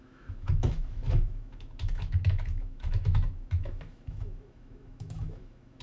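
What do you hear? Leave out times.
Typing on a computer keyboard.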